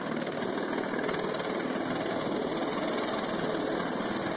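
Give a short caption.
MV-22 Osprey tiltrotor taxiing with its nacelles upright, its two turboshaft engines and proprotors running as a steady, loud drone.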